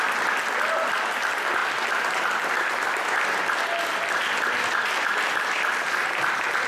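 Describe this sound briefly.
Audience applauding, a steady, even clapping.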